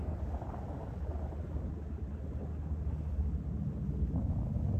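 Wind buffeting the microphone on a yacht under way, over a steady low rumble from the moving boat.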